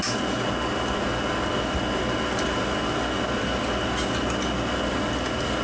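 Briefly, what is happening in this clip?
Scattered small clicks and taps of oscilloscope probe tips and hook clips being handled and fastened onto an 8mm VCR's test points.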